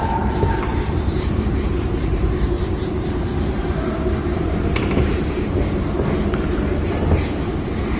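A yellow whiteboard eraser rubbed back and forth across a whiteboard, wiping off marker writing.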